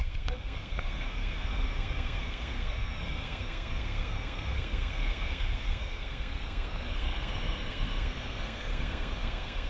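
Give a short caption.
Low rumble inside a car.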